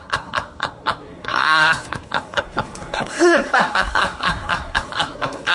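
A man laughing hard in a fast run of short bursts, with a couple of longer pitched peals of laughter about two seconds and three seconds in.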